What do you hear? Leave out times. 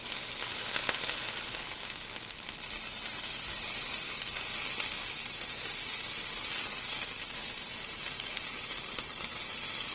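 A small ground-meat burger patty sizzling as it fries in a skillet.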